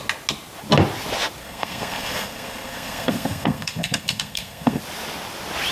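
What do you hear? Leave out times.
A nylon sleeping bag and bedding rustling as a person shifts and spreads it out on the car bed.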